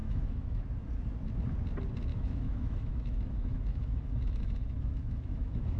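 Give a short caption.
Steady low wind rumble buffeting the microphone of a camera riding along on a moving bicycle.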